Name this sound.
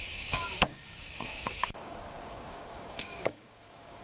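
arrow impact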